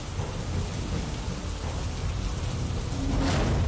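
Steady heavy rain, with a crack of thunder about three and a half seconds in, rumbling low as it swells.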